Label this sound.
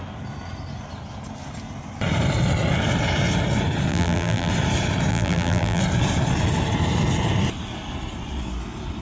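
metal bowl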